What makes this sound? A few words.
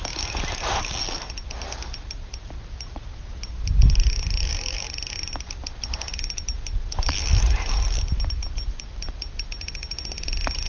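fishing reel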